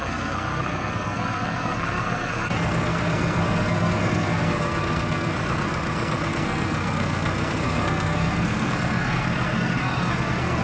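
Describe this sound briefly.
Mahindra 555 DI tractor's diesel engine running steadily while it drags a rear leveling blade loaded with soil.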